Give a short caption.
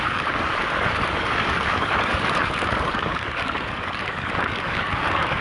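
Steady rushing wind and road noise from a moving motorcycle, with no distinct engine note standing out.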